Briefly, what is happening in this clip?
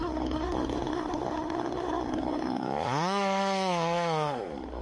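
Stihl 200T top-handle two-stroke chainsaw cutting into cottonwood limbs at full throttle.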